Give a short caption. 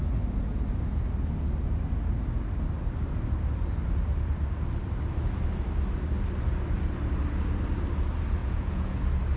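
City street traffic: a steady low rumble of engines and tyres.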